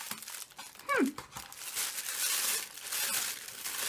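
Packaging being opened by hand: crinkling and rustling as the cardboard calendar box and its wrapping are worked open.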